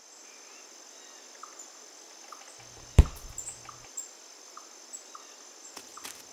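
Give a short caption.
Crickets trilling steadily as an outdoor night ambience, fading in after a moment of silence.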